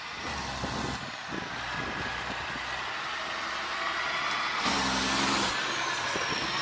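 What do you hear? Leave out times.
Loaded log truck's diesel engine running as it drives up and past on a rocky gravel road, its pitch stepping up and down.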